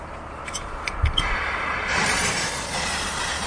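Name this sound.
firework fuse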